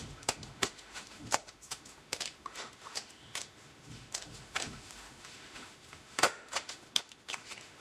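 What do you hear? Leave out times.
Soaked velvet huipil pressed and kneaded by hand against a stone washbasin.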